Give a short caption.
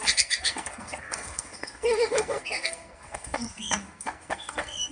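Young spotted dove begging while a ringneck dove feeds it beak-to-beak: faint, repeated high squeaks with soft rustling and wing-fluttering against the nest.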